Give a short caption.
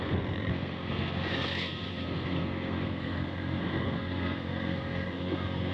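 Motorcycle engine running steadily at cruising speed, with continuous road and air noise.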